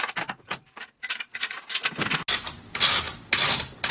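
A bed frame being taken apart, its wooden slats and metal frame parts knocking and clattering: irregular knocks and clicks at first, then from about halfway a run of scraping strokes about twice a second.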